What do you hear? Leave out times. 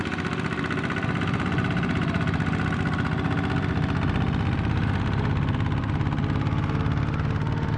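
Kubota two-wheel walking tractors' single-cylinder diesel engines running steadily as they haul trailers of rice sacks through soft mud.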